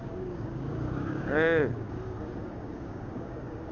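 Motorcycle engines running steadily on a street, with a person shouting one short call about halfway through.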